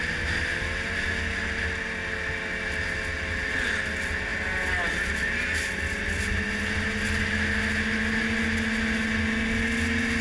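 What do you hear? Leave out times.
Yamaha snowmobile engine running under way on a trail, its pitch rising and falling several times as the throttle is worked, over a low rumble.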